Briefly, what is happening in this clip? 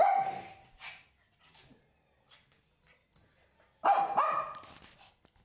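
A Shih Tzu giving playful barks.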